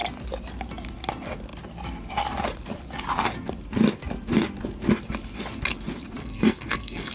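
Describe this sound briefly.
Close-miked eating: wet mouth sounds and chewing.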